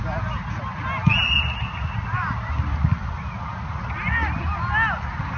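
Geese honking several times, the calls coming thicker in the second half, over a low rumble of wind on the microphone.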